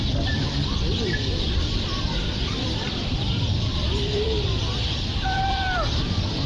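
Scattered bird calls in a park, short chirps and sliding squawks, with an arching call about five and a half seconds in and a long falling call near the end, over a steady high hiss of background chorus.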